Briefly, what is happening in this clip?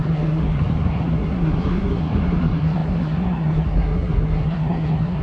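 Chemical plant machinery heard from outside the site: a steady industrial drone, a strong low hum over a constant rushing noise, unchanging throughout.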